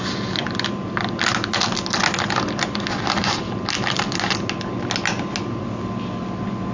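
Baking paper crinkling and crackling in a quick run of sharp rustles as it is handled and pulled from under a cake, over a faint steady hum.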